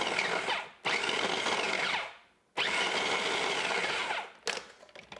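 Food processor pulsed three times, its motor whirring up and winding down with each pulse as the blade cuts cold butter into flour for pie crust. A few light plastic clicks near the end.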